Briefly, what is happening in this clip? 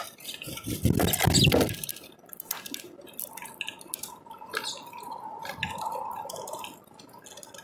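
Rain dripping on a plastic bird feeder: irregular sharp ticks scattered throughout.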